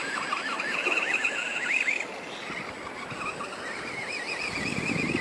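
Brushless electric motor of a 1/10 RC monster truck whining, its pitch rising and falling quickly again and again as the throttle is worked, with a rougher rumble near the end.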